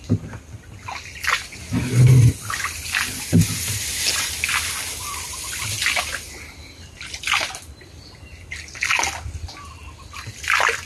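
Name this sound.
boat paddle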